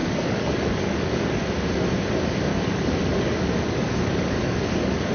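Steady low rumble of a subway station platform, unchanging in level throughout.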